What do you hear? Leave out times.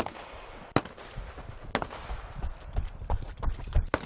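Pistol shots fired during a vehicle drill.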